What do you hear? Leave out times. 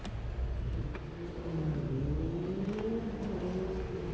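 City street traffic heard from a moving bicycle: a steady low rumble of road noise and passing vehicles.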